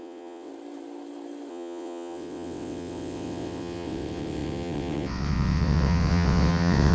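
Honda four-stroke engine on a Ryan Lawnaire core aerator running steadily, growing louder as it approaches. About five seconds in, the sound jumps abruptly to a much louder, rougher engine sound heard up close.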